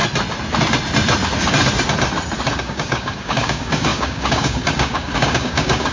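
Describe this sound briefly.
Long freight train of open-top gondola wagons rolling past close by, its wheels clattering over the rail joints in a continuous rapid clickety-clack, with a thin steady high tone running through the clatter.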